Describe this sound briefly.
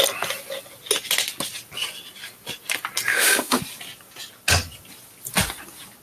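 Thin plastic water bottle crackling and clicking as it is squeezed and handled during drinking.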